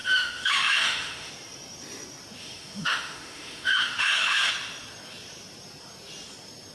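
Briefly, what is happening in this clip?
Parrot squawking.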